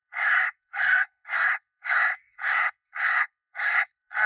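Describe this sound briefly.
A crow cawing repeatedly from a perch.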